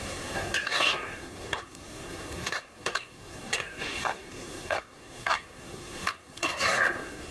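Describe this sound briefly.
Metal spoon stirring ground turkey, red peppers and freshly added spices in a cast-iron skillet, scraping and clinking against the pan with short rings.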